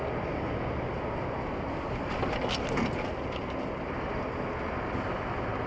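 Steady road and engine noise from a vehicle driving, with a brief run of sharp ticks or clicks about two and a half to three and a half seconds in.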